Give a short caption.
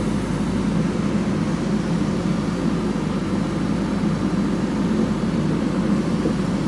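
JCB backhoe loader's diesel engine running steadily while the backhoe arm works its hydraulics, lifting concrete pipes off a truck. One sharp knock comes late on.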